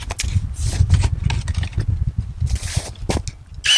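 Pruning shears snipping through apple tree branches: several short, sharp clicks spread across a few seconds, over a low rumble.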